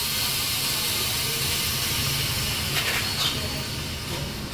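OCA bubble-remover autoclave (pressure chamber) venting its compressed air, a loud steady hiss that fades away near the end, with a couple of clicks about three seconds in. This is the chamber being depressurised at the end of the debubbling cycle, before it is opened.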